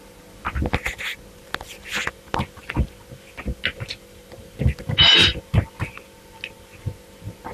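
A kitten playing on a carpet under a lace cloth: irregular soft thumps, taps and scratches from its paws and the cloth, with a louder scratchy rustle a little past five seconds in. A faint steady hum runs underneath.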